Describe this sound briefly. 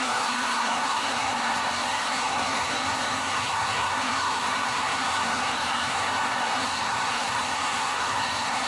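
Harbor Freight electric heat gun running steadily, its fan blowing hot air with an even rushing noise and a low motor hum, drying acrylic paint.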